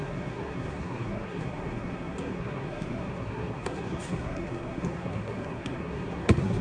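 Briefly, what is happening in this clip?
An aikido partner thrown repeatedly onto a foam mat.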